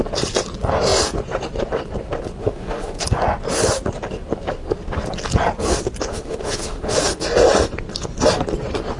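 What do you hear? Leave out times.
A person slurping saucy instant noodles off metal chopsticks, several loud hissing slurps with wet chewing and small mouth clicks between them, close on a clip-on microphone.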